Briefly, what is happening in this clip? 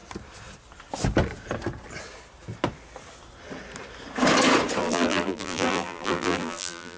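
Clunks, scrapes and rattles of a smashed microwave's dented sheet-metal casing being handled and shifted while a rope is knotted around it.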